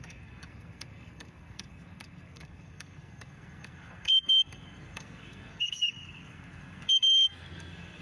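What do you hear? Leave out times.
Several short, shrill whistle blasts, some coming in quick pairs, over a low steady background rumble.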